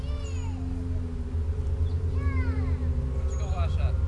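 Two drawn-out animal cries, each rising and then falling in pitch, about two seconds apart, over a steady low hum.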